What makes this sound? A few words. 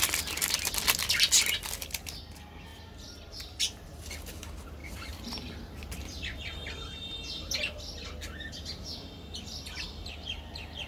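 candy wrapper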